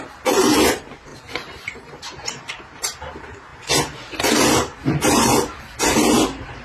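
A person loudly slurping rice noodles from a cup with chopsticks: about six short slurps, two near the start and four more close together from about three and a half seconds in, with smaller mouth noises between.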